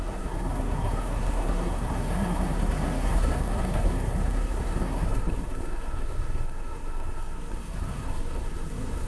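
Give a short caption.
Eurocopter AS350 B2 Ecureuil helicopter heard from inside the cockpit, running at flight power: a steady turbine whine over the low throb of the main rotor as it moves along the runway and climbs away.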